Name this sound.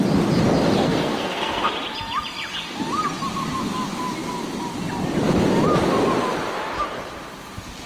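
waves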